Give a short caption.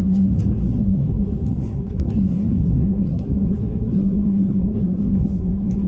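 Steady low rumble and hum inside an airliner cabin as the jet moves slowly on the ground.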